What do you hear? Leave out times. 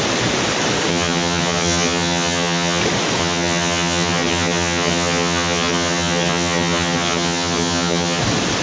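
A small rocky mountain stream running over riffles and little cascades: a steady rushing of water.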